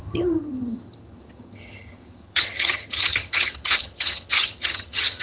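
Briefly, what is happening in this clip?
Wooden spoon mashing a block of tofu against a stainless steel bowl, with scattered scrapes and a brief squeak. After a short pause, a hand pepper mill grinding in a fast run of crackling clicks.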